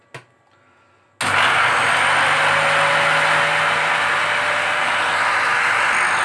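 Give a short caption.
A few sharp clicks as the lid is fitted onto a plastic blender jar.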